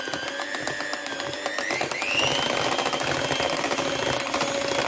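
Electric hand mixer running in a bowl of buttercream (butter, cooked condensed milk and cream cheese), a motor whine with a fast patter of clicks from the beaters. The whine rises in pitch about two seconds in as the mixer speeds up.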